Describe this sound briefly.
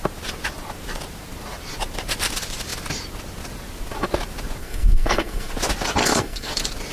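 A plywood panel being handled on a workbench and fastened with one-handed bar clamps: scattered clicks and scrapes of wood and clamp jaws.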